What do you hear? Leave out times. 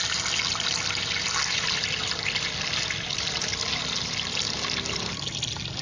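Water running from a hose into a large aluminium pot and splashing onto the cow head pieces inside.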